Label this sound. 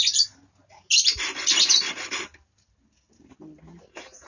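hand file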